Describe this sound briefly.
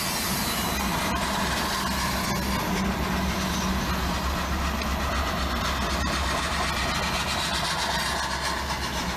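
A freight train's autorack and tank cars rolling past with a steady rumble and a rapid, continuous clicking of wheels over the rail joints, heard through a vehicle's windshield.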